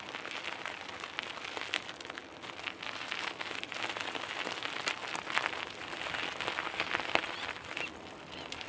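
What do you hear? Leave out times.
Bicycle tyres rolling over a gravel path: a steady gritty crunching hiss full of small stone clicks.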